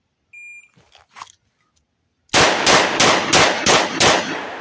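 Shot timer beep, then six rapid .357 Magnum revolver shots from a Taurus 692 firing 125-grain loads, about a third of a second apart, starting about two seconds after the beep. The report rings on and fades after the last shot.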